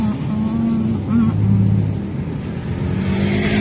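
Car cabin sound while driving: steady engine and road rumble, with a hiss that swells near the end as another vehicle passes close by.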